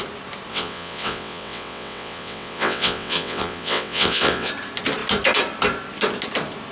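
A cat batting at a bundle of dry silver vine sticks hung on a ribbon, the sticks clicking and knocking against the wire cage and its shelf. A few scattered clicks, then a dense flurry of knocks and rattles starting about three seconds in and lasting about three seconds.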